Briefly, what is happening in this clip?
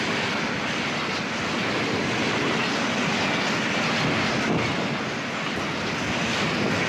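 Diesel-hauled express passenger train running through a station at speed.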